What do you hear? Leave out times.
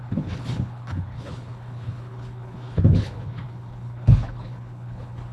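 Tools and an oil drain pan being handled and moved, giving a series of separate knocks and clunks.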